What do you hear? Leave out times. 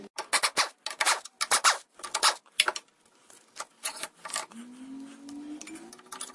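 Metal tool work on an Evinrude 60 HP outboard's lower unit while its water pump housing is unbolted and lifted off.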